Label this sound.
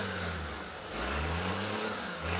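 bus engine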